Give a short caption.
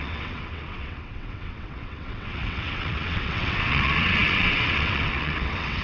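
Wind rushing over the microphone of a pilot-worn camera as a paraglider flies.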